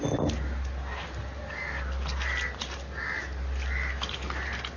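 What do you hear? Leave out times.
Stone roller grinding wet paste on a stone slab, with scattered knocks and scrapes of stone on stone. Crows caw repeatedly in the background.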